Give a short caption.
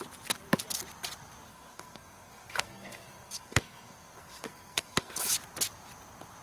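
A basketball bouncing on an outdoor hard court, with sharp thuds at an irregular pace as it is dribbled and passed back and forth. A few brief stretches of voice come in between.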